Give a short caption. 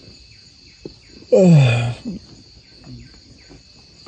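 Insects, crickets or cicadas, trilling steadily and high. Three loud pitched calls break through.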